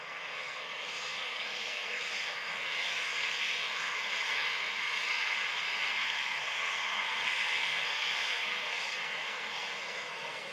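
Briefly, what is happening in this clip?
The twin Eurojet EJ200 turbofans of a Eurofighter Typhoon taxiing on the runway: a steady jet whine and roar.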